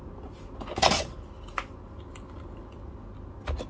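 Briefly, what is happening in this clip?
Handling noises: a paper shopping bag set down on the counter and a bag of coffee beans taken out of it, giving a scattered series of knocks and short rustles.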